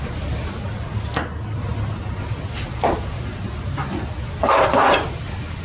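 Oil paint being laid on a stretched canvas with brush or painting-knife strokes: a couple of faint taps, then two louder rasping strokes in quick succession near the end.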